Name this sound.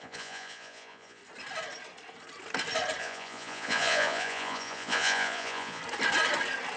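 railway handcar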